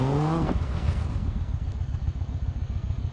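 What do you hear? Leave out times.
Motorcycle engine pulling hard.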